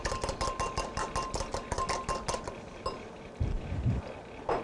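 A wire whisk beating an egg in a bowl: quick, even clicking strokes against the bowl, with a faint ringing tone under them. The strokes stop about three seconds in, followed by a couple of single knocks.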